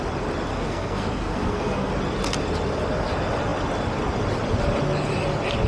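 Steady low rumble of city traffic in the background, with a single sharp click about two and a half seconds in.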